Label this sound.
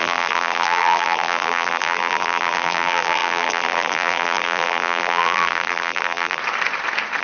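applause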